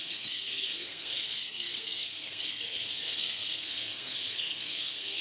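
A large flock of exhibition budgerigars chattering and warbling all at once, a steady, dense, high-pitched chorus.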